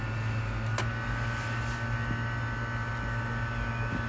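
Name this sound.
hum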